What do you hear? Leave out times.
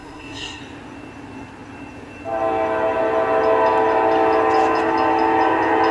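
Locomotive horn of Norfolk Southern AC44C6M NS 4047 blowing for a grade crossing.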